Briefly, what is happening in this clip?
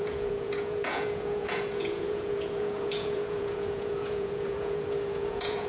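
Spoon and fork clinking and scraping against a ceramic plate during eating: scattered sharp clicks.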